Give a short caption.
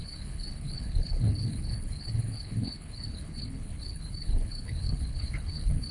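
Crickets chirping in a steady, rapid pulsing trill, over a louder low, uneven rumble that swells a couple of times.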